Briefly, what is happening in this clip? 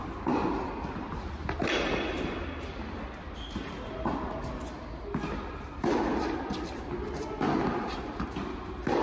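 Tennis ball being hit back and forth in a steady baseline rally.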